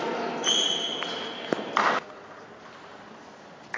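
Table tennis between points: a high squeak lasting about a second, two sharp taps about two seconds in, and a sudden knock with a short ring near the end.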